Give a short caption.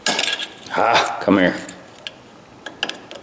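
Hand file scraping across the steel tip of a Phillips screwdriver in runs of short strokes with pauses between, reshaping the facets of a broken tip.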